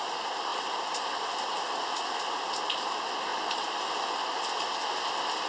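Steady rain falling, with scattered sharp drop ticks, one louder about three seconds in.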